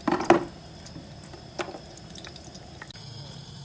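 Sliced onions in hot cooking oil in a pot: a cluster of splashes and clicks about half a second in, then scattered light pops and ticks over a faint steady hiss.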